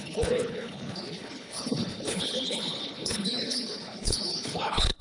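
Basketball sneakers squeaking on a hardwood gym floor in short high chirps, with a few thuds of a bouncing basketball and a quick run of bounces near the end.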